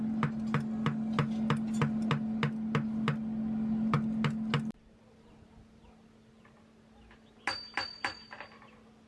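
Hammer blows on metal at forge work, struck in a steady rhythm of about three a second over a steady low hum. About four and a half seconds in, the hammering and hum stop abruptly, leaving a quiet background with a brief cluster of sharp clicks near the end.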